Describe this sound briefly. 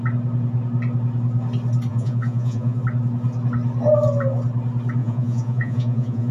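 A steady low hum throughout.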